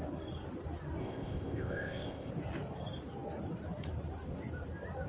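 Steady, high-pitched chorus of insects in the vegetation.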